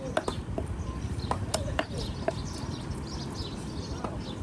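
Five sharp knocks or taps, two together just under half a second in and three more about one and a half to two seconds in, over a steady background with faint high chirping.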